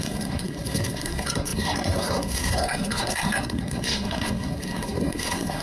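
Four-week-old shepsky (German Shepherd–Husky mix) puppies squeaking and whining: a run of short squeals, each falling in pitch, about one and a half to three and a half seconds in.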